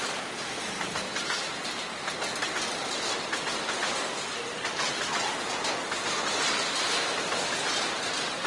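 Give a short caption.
Freight train of open wagons rolling past at close range, its steel wheels clicking and clattering over the rail joints.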